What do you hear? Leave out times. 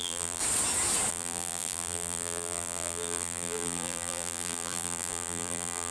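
Steady high-pitched hiss with faint background voices and a few short, sharp clicks.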